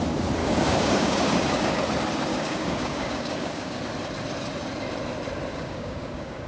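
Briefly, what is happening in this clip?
Double-stack intermodal container cars rolling past on the rails, the wheels clicking over the track.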